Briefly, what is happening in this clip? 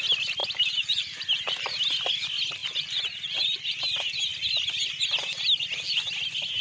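A flock of baby chicks peeping nonstop in a dense, high-pitched chorus, with many light clicks scattered through it.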